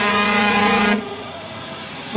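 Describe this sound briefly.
Truck air horns sounding in long held blasts, several tones together, as show trucks drive past.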